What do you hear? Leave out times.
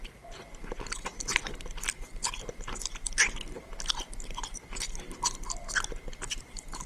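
Close-miked chewing of a soft gummy bottle candy: a dense, continuous run of small mouth clicks and squishes.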